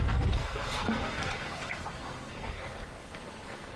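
Water lapping and trickling against a canoe's hull out on the lake, with a few small drips, over wind rumbling on the microphone that is strongest in the first second.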